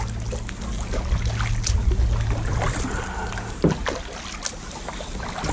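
Kayak paddle strokes: the blades dip and splash beside the hull, with scattered drips and a low rumble of wind on the microphone. A low steady hum fades out about three seconds in, and a single sharp knock comes soon after.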